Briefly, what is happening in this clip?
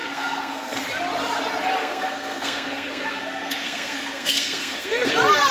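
Spectators' chatter and calls ringing in an indoor ice rink during a hockey game.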